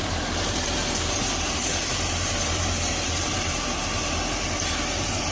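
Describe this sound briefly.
Mahindra Novo 755 DI 4WD tractor's four-cylinder diesel engine running steadily under load while pulling a tined cultivator through the soil.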